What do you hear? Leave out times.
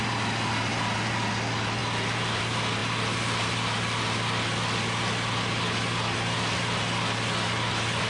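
Tractor engine running steadily under load, driving a disc mower conditioner as it cuts hay, with a constant deep drone.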